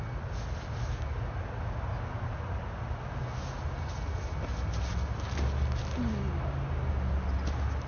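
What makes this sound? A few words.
traffic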